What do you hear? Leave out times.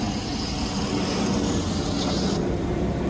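Outdoor street ambience: steady road traffic going past with a low rumble.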